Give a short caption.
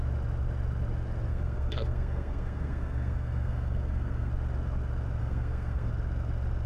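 Royal Enfield Interceptor 650 parallel-twin cruising at steady speed, heard from the rider's seat as a continuous low rumble mixed with wind noise.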